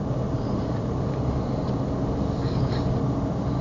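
Steady road and engine noise inside a moving car's cabin: a constant low rumble with a steady hum.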